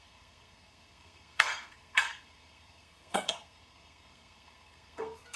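Three sharp clinks of small dishes and utensils being set down and picked up, then a quick run of ringing clinks as a stainless steel ladle knocks against the inside of a stainless saucepan while stirring soup.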